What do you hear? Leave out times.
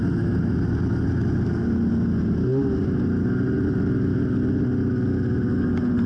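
Snowmobile engine running steadily under way, heard from on board the sled.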